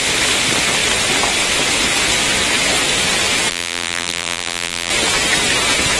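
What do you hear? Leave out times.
Steady rain falling, an even hiss that holds at one level, with no thunder.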